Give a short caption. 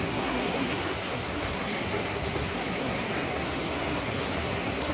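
Whitewater river rapids rushing steadily, an even unbroken noise of churning water.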